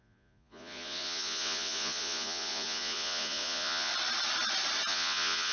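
Power drill boring a pilot hole into a wooden hive box. The motor starts suddenly about half a second in and runs steadily under load.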